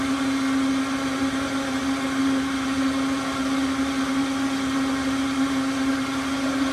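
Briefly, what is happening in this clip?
Vitamix blender motor mixing cake batter. It starts low.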